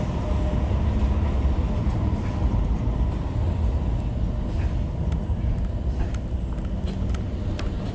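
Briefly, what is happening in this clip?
Tyne & Wear Metrocar electric train running alongside the platform, a steady rumble with a humming motor tone.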